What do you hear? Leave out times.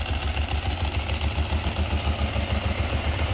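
Ducati 1198S's 1198 cc L-twin engine idling steadily through an Akrapovic exhaust, with an even, low-pitched beat.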